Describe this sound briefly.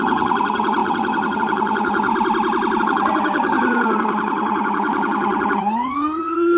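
FDNY fire apparatus siren running through its modes.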